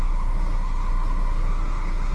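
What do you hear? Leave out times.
A small electric motor running steadily: a low hum under an even rushing noise, with a faint steady whine.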